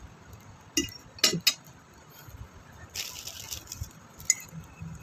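A spoon clinking a few times against a plate or glass while eating: three sharp clinks about a second in and another near the end, with a brief rustle a little after three seconds.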